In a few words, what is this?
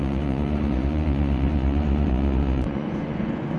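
engine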